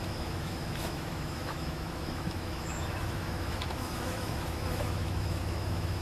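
A mass of honey bees from the opened package buzzing in a steady, even hum around the hive. The hum grows slightly louder about two-thirds of the way in.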